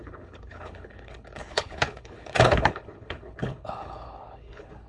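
Clear plastic blister tray of a Pokémon TCG collection box being handled and pried at: a run of sharp plastic clicks and crackles, loudest a little past halfway.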